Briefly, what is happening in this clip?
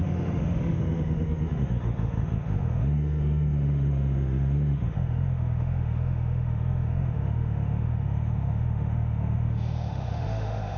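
MV Agusta Brutale motorcycle engine running while the bike is ridden on the road. The engine note holds steady.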